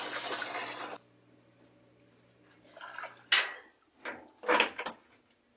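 Whirlpool top-load washing machine draining: the rush of water through its drain pump over a steady hum stops abruptly about a second in. The hum runs on until a sharp click about three and a half seconds in, followed by a few more clunks as the lid lock engages ahead of the spin.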